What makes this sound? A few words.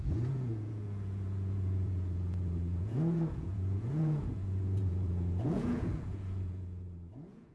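car engine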